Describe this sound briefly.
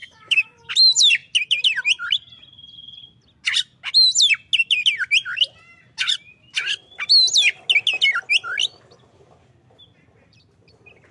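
Oriental magpie-robin singing.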